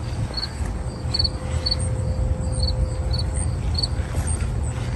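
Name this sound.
insect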